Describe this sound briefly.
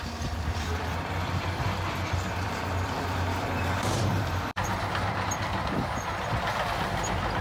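Diesel dump truck engines running steadily at a tipping site.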